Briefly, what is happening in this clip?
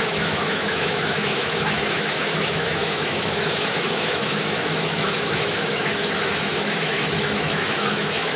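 Bathroom shower running: a steady, unbroken spray of water.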